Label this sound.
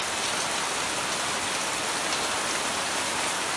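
rain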